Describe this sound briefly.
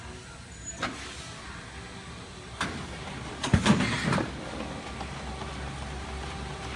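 Paper trim-board machine running with a steady low hum.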